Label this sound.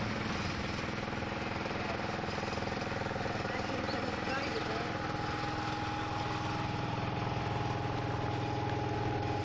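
fire truck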